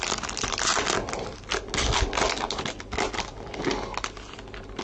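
Plastic wrapper of a baseball card pack crinkling and tearing as the pack is opened. It comes as an irregular run of sharp rustles, loudest about a second in and again a little after two seconds.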